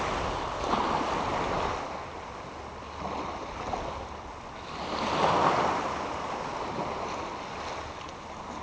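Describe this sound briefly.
Small waves washing in over a shallow sand-and-shingle shore and running back.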